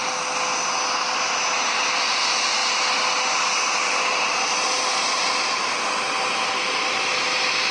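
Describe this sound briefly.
The two rear-mounted Rolls-Royce BR710 turbofans of a Bombardier Global Express business jet running at taxi power: a steady whine over a rushing hiss.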